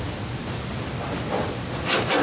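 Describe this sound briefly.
A cat's paws scratching and raking scoopable clay litter in a plastic litter box to bury her waste: a few quick scrapes.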